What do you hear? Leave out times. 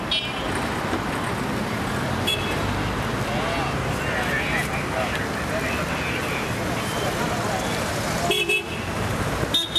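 City road traffic with engines running and short car-horn toots now and then, over a background of voices. The sound changes abruptly a few times.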